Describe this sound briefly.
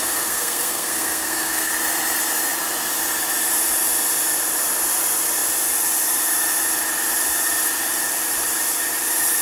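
Lutian LT501-1800A electric pressure washer running: a steady hiss from the high-pressure jet striking a brick wall and stripping old paint, over the steady hum of its 1800 W motor and pump.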